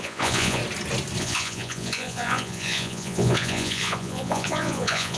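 Tap water running into a stainless-steel sink and splashing over a plastic bowl being rinsed, with light knocks and clatter of plastic dishes.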